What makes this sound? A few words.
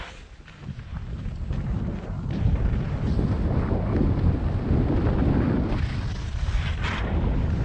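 wind noise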